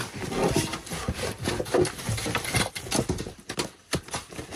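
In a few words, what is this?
coffee grinder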